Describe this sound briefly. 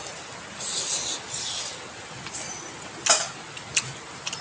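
A person eating very spicy king chilli paste, breathing hard through the mouth and nose.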